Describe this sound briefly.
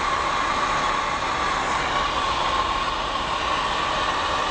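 Handheld gas torch flame burning with a steady roaring hiss while heating a copper pipe fitting for sweat-soldering.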